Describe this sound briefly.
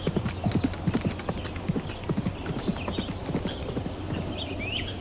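A horse trotting, its hooves beating in a steady run of hoofbeats.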